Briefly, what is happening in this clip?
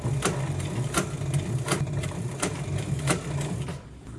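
Industrial sewing machine stitching black leather, running in several short runs with abrupt stops, its needle strokes a rapid ticking.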